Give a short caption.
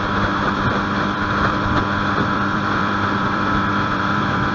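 20 HP Mercury four-stroke outboard running at a steady speed, driving a 14-foot jon boat along.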